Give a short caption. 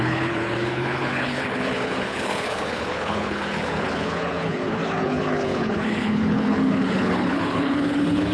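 Several street stock race cars' engines running hard in a pack, revving up and easing off over and over as they circle the oval, the pitch rising and falling as the cars pass.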